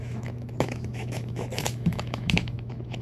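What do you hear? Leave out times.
Plastic wrapper of a four-card Pokémon trading card pack crinkling and tearing as it is cut open with scissors and the cards are pulled out. Several small clicks and snips over soft rustling.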